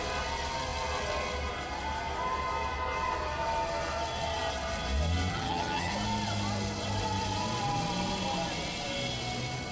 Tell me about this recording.
15.06.2008, 23:45, Turkey has won 3:2 over the Czechs, fans celebrating in the streets at night